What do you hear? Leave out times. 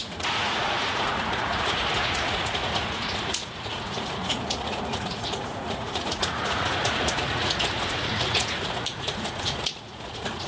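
Cutlery clinking against china plates, many quick sharp clicks over a steady hiss.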